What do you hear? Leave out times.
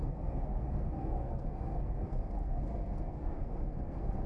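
Ford Aero Willys's six-cylinder engine running under way with tyre and road noise, heard from inside the cabin as a steady low rumble.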